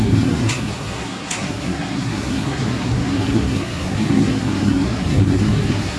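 Thunder breaking suddenly, then rolling on as a long low rumble that swells several times before dying away near the end, over the steady hiss of rain.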